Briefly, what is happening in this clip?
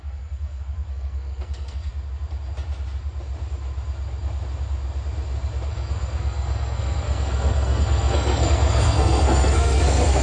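WDP4 diesel-electric locomotive.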